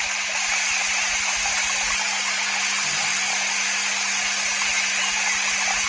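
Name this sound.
water pump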